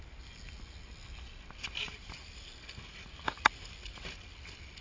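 BMX bike riding up onto a wall: a steady low rumble with scattered light knocks, then two sharp knocks in quick succession a little past halfway as the tyres strike the wall.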